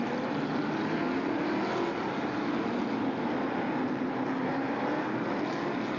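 A pack of late-model stock cars racing at speed, several V8 engines running together with overlapping pitches that rise and fall as the cars pass.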